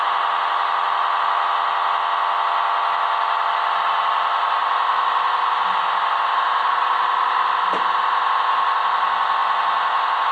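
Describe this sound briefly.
Steady mechanical running sound, like fans or a compressor, from the sound decoder of a model DB class 110 electric locomotive, played through its small loudspeaker.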